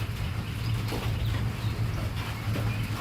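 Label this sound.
birds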